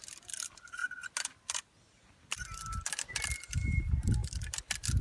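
Irregular clicking and rattling of a small spinning fishing reel being cranked as a catfish is reeled in. From about two seconds in, a low rumble of handling noise on the microphone joins the clicks.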